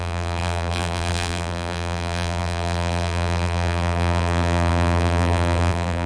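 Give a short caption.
Steady low electrical hum of a kitchen motor.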